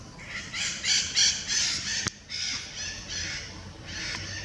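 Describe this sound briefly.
Maritaca parrots calling: harsh, rasping screeches in quick runs.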